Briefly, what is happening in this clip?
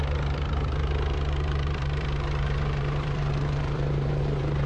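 Helicopter landing close by, its rotor and engine running loud and steady, while the rotor downwash blasts wind and dust past the microphone.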